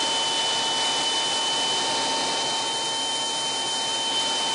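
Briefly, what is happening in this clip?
Light aircraft's engine and propeller running loud and steady, heard from the cockpit as it taxis.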